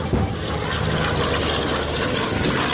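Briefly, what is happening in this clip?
Twin-engine piston warbird bomber flying past, its propellers and engines making a steady drone.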